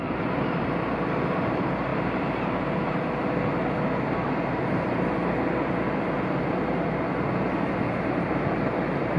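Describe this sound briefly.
Steady low rumble of the Celebrity Eclipse cruise ship's machinery and thrusters as it manoeuvres away from the pier, its wash churning the water.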